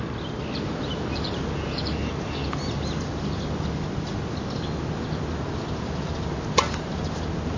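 A tennis ball struck by a racket: one sharp pop about seven seconds in, over a steady low background rumble with faint high chirps.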